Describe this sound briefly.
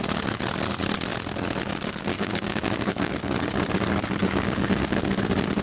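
Funny car engine.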